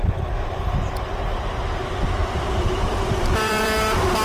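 Grain truck approaching on the highway, its engine and tyre noise growing louder, then its horn blowing twice near the end, the second blast close on the first.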